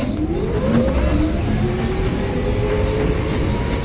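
Electric city bus pulling away from a stop: the drive motor's whine rises in pitch over the first second or two as the bus accelerates, then levels off, over steady cabin and road noise.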